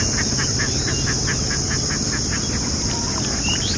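A bird calling in a fast series of short notes, about five a second, fading out about two and a half seconds in, over a steady high drone of insects; a short rising chirp near the end.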